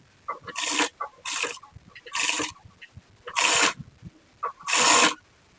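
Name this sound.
sewing machine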